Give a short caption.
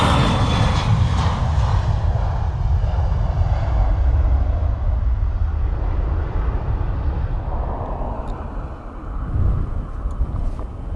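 Norwegian Boeing 737 jet airliner taking off at full thrust.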